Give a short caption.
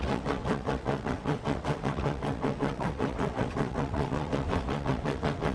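Steam train running steadily, a fast, even rhythm of chuffs over a continuous hiss and low rumble.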